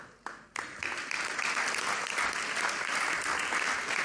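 Audience applauding: a few scattered claps at first, then full, steady applause from just under a second in.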